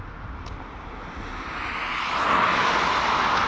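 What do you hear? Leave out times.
Road traffic passing on asphalt.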